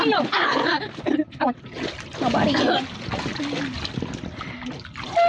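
Boys laughing and yelling while splashing and wrestling in a pool of water and Orbeez, ending in one long held cry about five seconds in.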